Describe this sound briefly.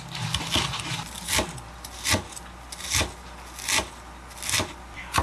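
Chef's knife cutting bacon on a wooden cutting board, the blade knocking sharply on the board, first irregularly.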